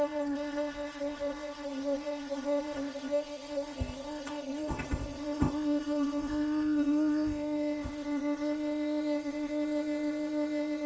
Sound Room In Marjaniemi, Hailuoto, Finnland - line tilt installation 04
Hailuoto, Finland